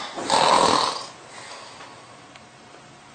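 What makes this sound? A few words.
snoring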